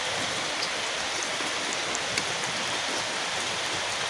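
Soft, steady hiss of rain falling, with a couple of faint ticks.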